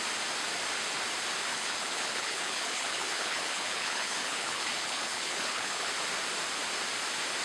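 Small waterfall falling over a rock ledge onto rocks: a steady, even rush of falling water.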